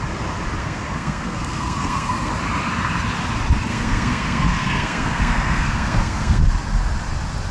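Wind buffeting an outdoor camera microphone, a low uneven rumble with stronger gusts about four seconds in and again near six and a half seconds.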